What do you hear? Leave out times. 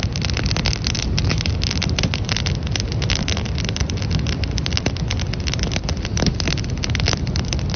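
Wood campfire of stacked logs and sticks burning vigorously, crackling with many small irregular pops over a steady low rumble.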